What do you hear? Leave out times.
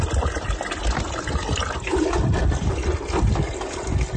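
Water trickling from a pipe spout and splashing into a stone fountain trough.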